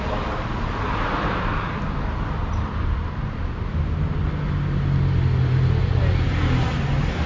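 City street traffic noise, with a car's engine running close by from about halfway through.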